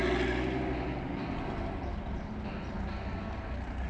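A car engine running loudly with a deep rumble. It starts abruptly and is loudest in the first second, then holds steady.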